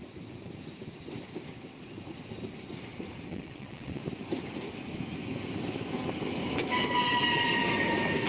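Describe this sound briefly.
PKP Intercity passenger coaches rolling past close by, wheels rattling and clicking on the track.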